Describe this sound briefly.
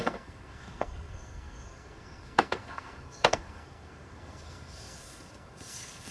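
Lumber knocking down onto plastic folding sawhorses.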